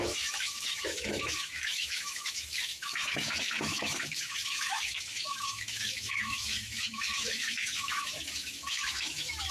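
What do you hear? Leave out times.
Water gushing from a garden hose, splashing over a wet Labrador's coat and spattering onto the floor in a steady hiss.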